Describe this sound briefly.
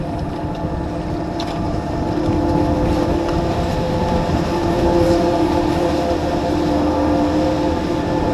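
Chairlift terminal machinery running.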